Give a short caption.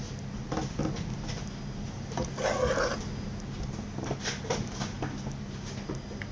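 Spoon clicking and scraping against a pot and a glass jar as thick apricot jam is spooned into the jar: scattered light clicks.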